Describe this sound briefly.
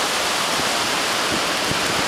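Ocean surf washing up the beach with a steady rush, mixed with wind buffeting the microphone.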